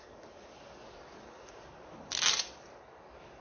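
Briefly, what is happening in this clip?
Handling sounds of a self-adhesive LED strip light being pressed along a painted wooden railing: its plastic strip rubbing and scraping against the wood, with a few short scrapes and clicks.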